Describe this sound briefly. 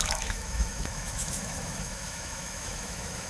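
Hot broth sloshing and bubbling in a large cast-iron cauldron as a metal ladle stirs it.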